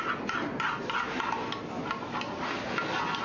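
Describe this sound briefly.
A metal spoon stirring and scraping sauce in a frying pan, with irregular clinks of metal on the pan, over a steady background rush.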